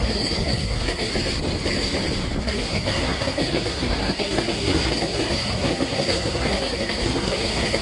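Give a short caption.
Freight train's covered goods wagons rushing past at speed, wheels clattering over the rail joints.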